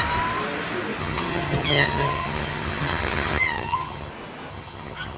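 A cat meowing three times, each call about half a second long and sliding down in pitch, with a fainter fourth call near the end. A single short knock comes just before the second call.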